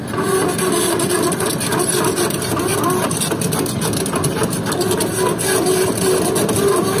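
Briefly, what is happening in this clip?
Komatsu PC78US mini excavator running.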